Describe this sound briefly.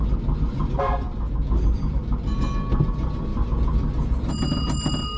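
Steady low rumble of vintage electric trams standing at a stop, heard from inside a tram cab.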